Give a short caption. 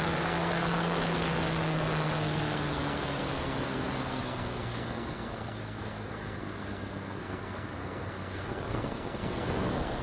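Onboard sound of a radio-controlled Extra 330L model plane in flight: the motor and propeller drone over heavy wind rush on the microphone.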